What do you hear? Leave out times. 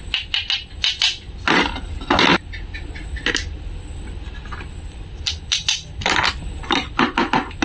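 Wooden toy knife tapping and sliding against plastic play-food pieces on a plastic board, with short rasping tears as hook-and-loop-joined halves are pulled apart, and clicks and taps as pieces are handled and set down.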